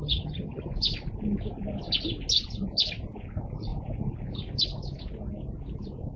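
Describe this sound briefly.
Small birds chirping.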